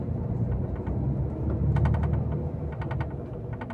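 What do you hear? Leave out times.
Vehicle driving, heard from inside: a steady engine and road rumble.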